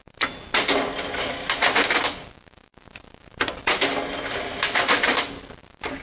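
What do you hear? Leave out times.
BUNN tying machine cycling to tie string around a bundle of kindling sticks.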